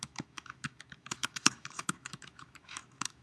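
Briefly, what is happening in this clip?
Typing on a computer keyboard.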